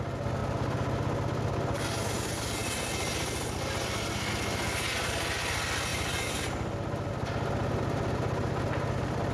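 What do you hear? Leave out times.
Homemade engine-driven circular sawmill running, its large blade ripping a log into planks: a steady engine drone under the noise of the blade cutting through wood. The cutting noise breaks off and returns abruptly several times.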